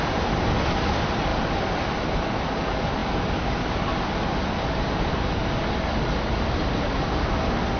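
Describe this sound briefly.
Steady outdoor city street ambience: an even low rumble with no distinct events, like traffic or wind on the microphone.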